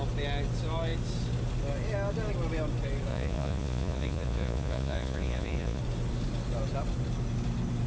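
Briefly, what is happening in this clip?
Combine harvester running steadily while cutting wheat, a constant low drone of engine and threshing gear heard from inside the cab.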